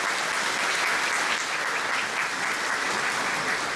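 Large seated audience applauding steadily, a dense even clapping.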